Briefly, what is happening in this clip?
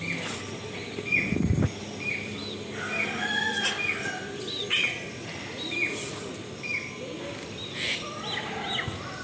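Birds calling.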